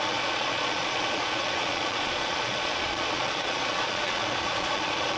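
Elegoo Neptune 2 3D printer's cooling fans running with a steady whir and a faint hum while the nozzle preheats for extruding filament.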